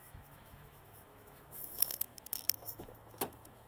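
Keys jangling and the driver's door of a 2011 Nissan Frontier pickup being unlatched and swung open, a run of sharp clicks and rattles in the second half.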